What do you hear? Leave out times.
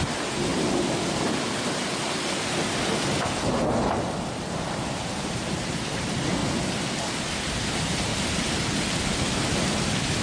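Heavy rain falling in strong wind: a steady, dense rushing with a low rumble underneath.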